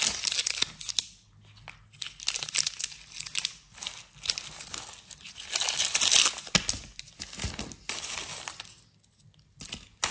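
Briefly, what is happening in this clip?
Rustling and crinkling of a small burlap drawstring gift bag holding peanuts and chocolates as it is handled, in bursts with short pauses.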